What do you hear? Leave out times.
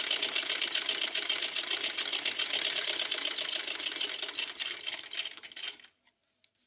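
Domestic sewing machine stitching a straight seam at a steady speed.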